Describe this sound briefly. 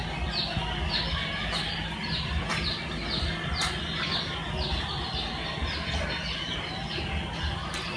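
Birds chirping in the background: long runs of short, quick, high chirps, with slower rising-and-falling calls lower down. A steady low hum runs underneath.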